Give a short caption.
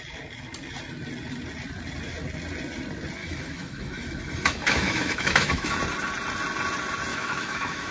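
Motorized toy train engines running along plastic track: a steady running noise that grows louder.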